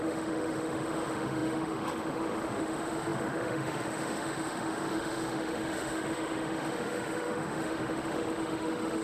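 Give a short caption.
Steady airport apron noise around a parked Boeing 747-8F: a continuous machinery hum with a high whine from ground equipment and the aircraft.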